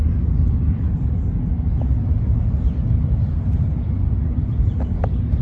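Steady low outdoor rumble, with a few faint ticks and a louder knock right at the end.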